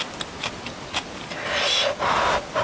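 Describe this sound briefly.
Eating sounds: ramen noodles and broth slurped several times.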